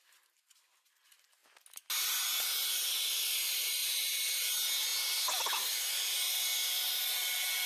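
Handheld air blower switched on about one and a half seconds in, blowing a steady rush of air through a taped-on straw nozzle into an opened sewing machine's mechanism, with a brief whistle partway through.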